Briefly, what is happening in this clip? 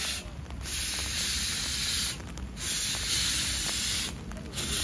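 Replica Adler steam locomotive hissing steam.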